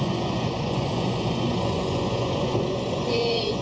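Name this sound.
traffic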